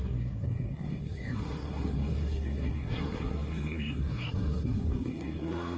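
Small motorcycle engine pulling up a steep dirt slope, a steady low drone whose pitch climbs in the last couple of seconds as it is revved harder.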